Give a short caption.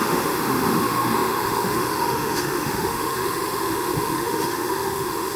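Balkar Grain Master combine harvester running steadily while its tipped straw tank unloads straw.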